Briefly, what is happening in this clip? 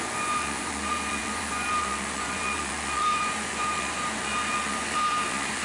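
Case wheel loader's diesel engine running with a steady low hum.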